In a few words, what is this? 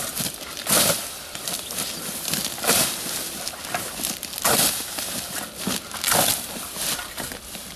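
scythe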